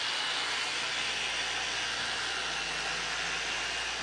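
Handheld electric carcass saw running steadily as it cuts a hanging side of beef in half, with a faint high whine over the motor and blade noise.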